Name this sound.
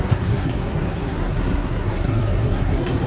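background noise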